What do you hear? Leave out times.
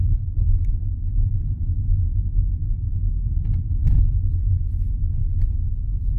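Steady low rumble of a car on the move, with a few faint clicks.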